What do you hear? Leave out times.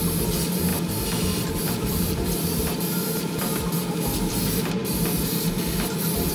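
Paint spraying: a steady low mechanical hum under an even hiss, as white paint is sprayed onto small resin garage-kit parts in a painting booth.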